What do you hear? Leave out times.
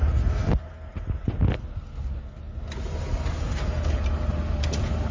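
Jeep Wrangler driving on a dirt trail, heard from inside the cabin as a low engine and tyre rumble.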